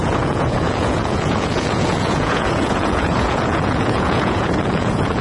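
Steady wind noise on the microphone, loud and unbroken, heaviest in the low end.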